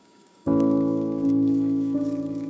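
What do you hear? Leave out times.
Steady hiss of a canister gas stove burning under a pot of simmering soup.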